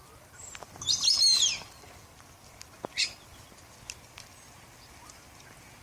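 High-pitched bird chirps: a loud burst of twittering calls about half a second in, then one short high call about two seconds later. Under it a steady faint hiss of rain with scattered ticks of dripping water.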